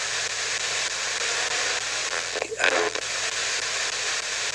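Spirit box radio static played through a small external speaker: a steady hiss as the box sweeps rapidly through radio stations, broken briefly about halfway through by a short fragment of sound.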